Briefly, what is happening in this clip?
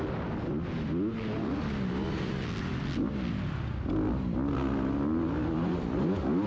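Motocross dirt bike engine heard close up from the rider's helmet, revving up and dropping off again and again as the bike races around a dirt track.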